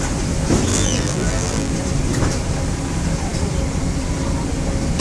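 Airport baggage carousel running: a steady low rumble with scattered clacks and knocks, the sharpest a little before the end.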